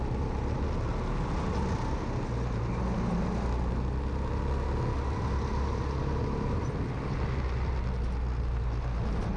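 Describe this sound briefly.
Sodikart RT8 rental kart's engine running hard at racing speed, its pitch rising and falling again and again as it accelerates and backs off, heard from a camera mounted on the kart body with a heavy low rumble.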